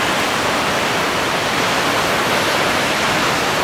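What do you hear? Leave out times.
Ocean surf breaking on a rocky shore, heard as a steady, even wash of noise with only slight swells in level.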